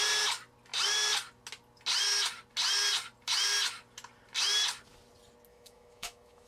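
Craftsman brushless RP cordless drill/driver run with no load in seven short trigger pulls, each about half a second, the motor spinning up quickly on each one. A single sharp click comes shortly after the sixth run. The owner calls the drill smooth, very smooth.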